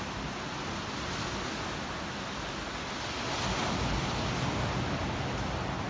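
Small sea waves washing up a sandy beach, a steady hiss of surf that swells about halfway through as a wave runs in.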